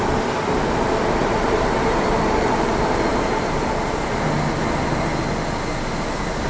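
Steady mechanical hum and noise of running machinery, with a few faint steady tones and no distinct strikes or clanks.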